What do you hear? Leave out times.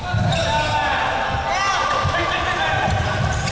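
Floorball game in a large sports hall: repeated low thuds of players' feet and play on the court, with players' shouted calls on and off.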